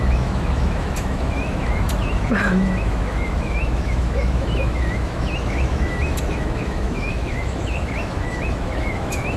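Woodland ambience: small high chirps repeating every fraction of a second throughout over a low steady rumble, with a few sharp high ticks and one louder call about two and a half seconds in that slides steeply down in pitch.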